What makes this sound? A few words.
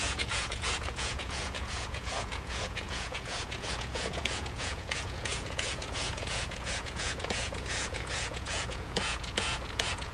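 spray bottle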